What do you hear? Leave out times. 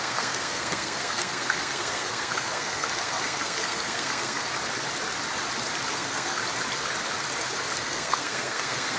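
Shallow rocky forest stream running steadily over stones and a small cascade, with a couple of faint knocks.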